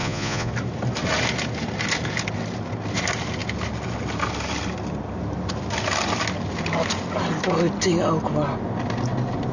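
Cars driving slowly in a line, engines and tyres running at low speed, with a few sharp clicks and faint voices.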